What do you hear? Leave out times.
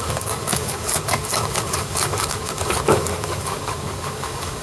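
Holland Lop rabbit chewing a cabbage leaf close up: rapid, crisp crunching clicks that come in spurts with short lulls between them.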